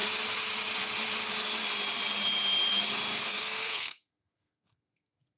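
Power drill running steadily as it bores a dowel hole into a wooden rail through a doweling jig, down to the depth-stop collar on the bit, then stopping suddenly about four seconds in.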